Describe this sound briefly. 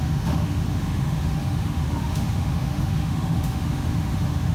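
Kitchen ambience: a steady low hum of running kitchen machinery.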